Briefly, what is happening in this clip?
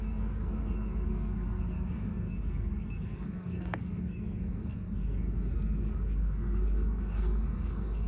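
A distant engine running steadily: a constant low rumble with a steady hum.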